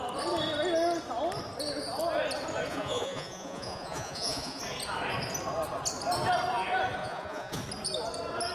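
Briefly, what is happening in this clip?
Basketball bouncing on a hardwood court, with players' and spectators' voices calling and chatting throughout, echoing in a large sports hall.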